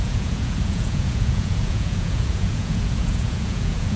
Soundscapes > Nature
20250905 22h28 Gergueil Garden ambience DJI single
Subject : Ambience recording from a garden in Gergueil. Recorded from under a wheel barrow. Date YMD : 2025 September 05 Location : Gergueil 21410 Bourgogne-Franche-Comte Côte-d'Or France Hardware : Dji Mic 3 internal recording. Weather : Processing : Trimmed and normalised in Audacity.